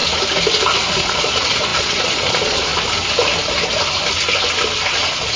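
Steady rush of water running along the open channel of a drain inspection chamber.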